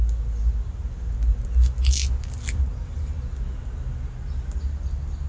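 Wind buffeting the microphone outdoors: a low rumble that rises and falls unevenly, with two short high chirps about halfway through.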